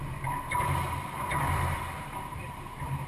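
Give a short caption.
Racquetball rally in an enclosed court.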